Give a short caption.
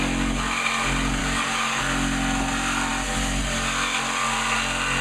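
A corded power tool's motor running steadily under load.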